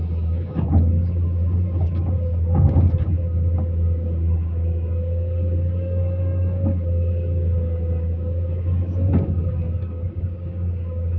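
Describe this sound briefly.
Excavator's diesel engine running steadily under load, heard from inside the cab, with a steady whine over the low drone.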